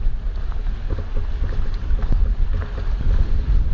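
Wind buffeting the microphone: a loud, irregular low rumble that gusts and eases.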